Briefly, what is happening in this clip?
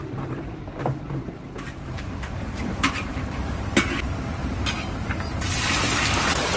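Chunks of meat frying in hot oil in a kazan cauldron, a loud sizzle with scrapes and clicks of a metal ladle stirring.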